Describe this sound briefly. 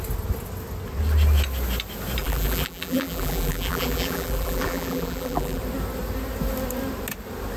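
Honeybees from an open hive buzzing, a steady hum, with a few short knocks.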